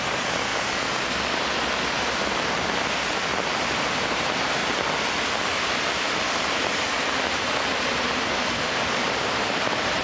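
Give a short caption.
Steady hiss of heavy rain and car tyres running through water on a soaked motorway, with a low hum from passing engines.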